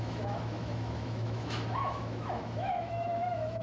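Steady low hum under general room noise, with a person's voice drawn out in the last second or so.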